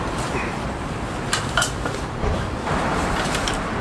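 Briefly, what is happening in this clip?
Stepladder clicking and rattling as a person climbs down it, with several sharp clinks over a steady background hiss.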